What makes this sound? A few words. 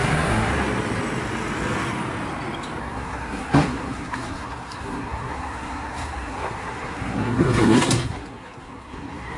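garbage truck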